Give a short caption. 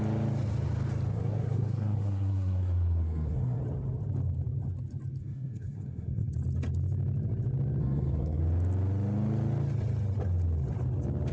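Straight-piped Subaru Impreza WRX's turbocharged flat-four heard from inside the cabin, a deep rumble with the revs rising and falling again and again as the car is driven.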